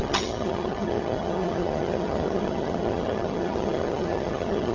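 Steady hum of a ship's engine-room machinery, with several steady tones. About a third of a second in, one sharp metallic clink as a spanner is set down on the steel top of the fuel-injector testing machine.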